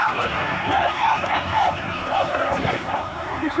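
Several men's voices shouting short, wordless calls on the pitch as a tackle goes to ground and a ruck forms.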